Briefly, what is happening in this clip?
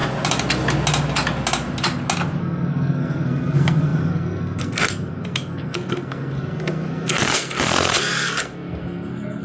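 Metal hand tools clicking and clinking against the exposed clutch and kick-start parts of a Suzuki Crystal engine as it is taken apart, in quick irregular taps.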